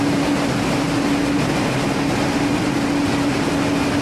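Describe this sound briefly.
Loud, steady engine-room machinery noise aboard an LNG carrier with dual-fuel diesel-electric propulsion.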